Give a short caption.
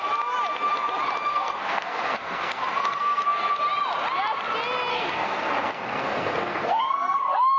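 Audience cheering and applauding, with many high-pitched shouts and screams over the clapping.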